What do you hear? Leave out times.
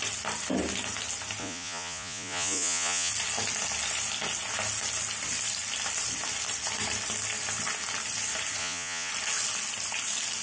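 Potatoes and eggs frying in hot oil in a pan: a steady sizzle, with light clicks of a utensil against the pan.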